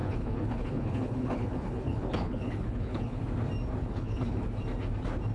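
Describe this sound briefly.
Ride noise inside a narrow-gauge railway carriage on the move: a steady rumble and rattle of the wooden body, with clicks of the wheels over rail joints.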